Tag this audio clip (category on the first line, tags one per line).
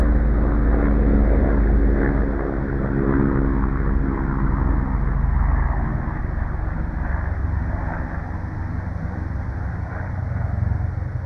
Soundscapes > Nature
alice-holt-forest
artistic-intervention
data-to-sound
field-recording
modified-soundscape
natural-soundscape
nature
phenological-recording
soundscape